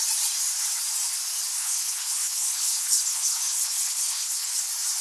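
Roosting colony of flying foxes (large nectar- and fruit-eating bats) chattering and squealing, many shrill calls overlapping into a steady din.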